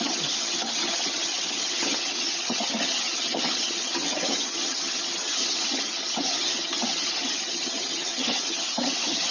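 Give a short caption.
Silkworm pupae frying in oil in a wok, sizzling, with a slotted metal spatula clicking and scraping against the pan as it stirs.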